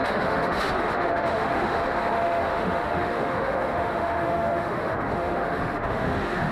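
Inclined moving walkway running under load: a steady mechanical rumble with a faint, even whine over it, and a couple of light clicks near the start.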